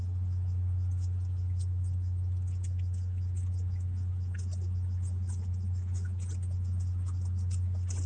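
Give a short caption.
A steady low engine drone, unchanging throughout.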